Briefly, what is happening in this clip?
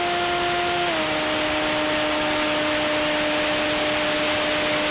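RC airplane's motor and propeller running loudly at steady cruise, heard from the onboard camera over a constant rush of noise.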